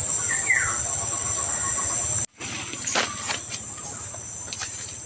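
Forest ambience: insects keep up a steady high-pitched drone, with two short bird chirps about half a second in. After a brief dropout midway, scattered light crackles of feet stepping through dry leaf litter.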